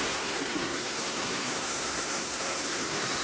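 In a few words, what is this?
ambient noise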